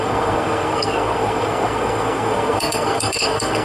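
A fork clinking against the inside of a glass jar as red pepper strips are fished out: a few faint clicks at first, then a quick run of sharp glassy clinks near the end.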